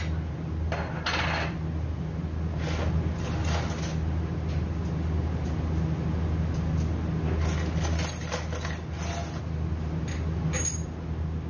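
Small metal automatic-transmission parts (thrust washers, bearings, gears) clinking and clattering as they are handled and set down on a steel workbench, over a steady low hum. A loud steady hiss starts near the end.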